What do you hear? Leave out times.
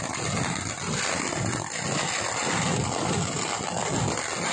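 Kerala temple-festival fireworks (vedikkettu) going off in a dense, unbroken barrage of shell bursts and crackling bangs.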